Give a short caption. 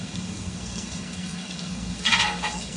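Bacon frying in its rendered fat in a hot cast-iron Dutch oven, a steady sizzle with a low hum beneath.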